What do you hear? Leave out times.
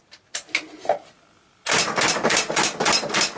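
VFC HK417 gas-blowback airsoft rifle, converted to high-pressure air with a Daytona Gun kit, firing. Scattered single shots come first.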